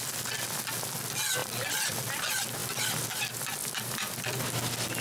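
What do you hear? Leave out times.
Egg and vegetable toast patties sizzling on a flat-top griddle, with a metal spatula scraping and clacking on the griddle plate.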